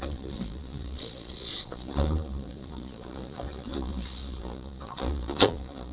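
Wind noise and a low rumble aboard a small boat at sea, with a few scattered knocks and thumps; the sharpest knock comes about two-thirds of the way through.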